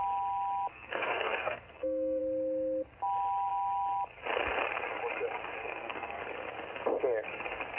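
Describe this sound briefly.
Static and hiss from an HF single-sideband aircraft channel, received on a handheld scanner.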